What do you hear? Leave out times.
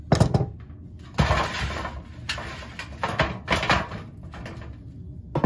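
Metal clanks and knocks of clamps and ingot molds on a steel baking tray as the molds are unclamped and the freshly cast copper bars are knocked out.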